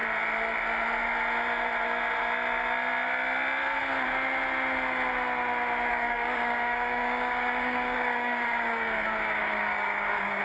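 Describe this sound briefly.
Sport motorcycle engine running hard on a race track, heard onboard. It holds high revs.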